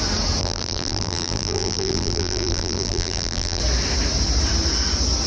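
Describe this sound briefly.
Steady high-pitched insect chorus trilling without a break, with faint voices in the background.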